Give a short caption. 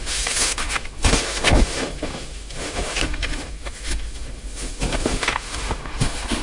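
Sheets of lined writing paper rustling and sliding as a written page is moved aside and a blank one is laid down and smoothed by hand, with a few sharper paper crackles.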